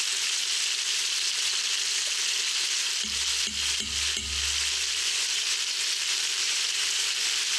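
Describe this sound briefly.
Chicken thighs and sliced onion sizzling steadily in hot oil in an Instant Pot's stainless inner pot on sauté, as they brown.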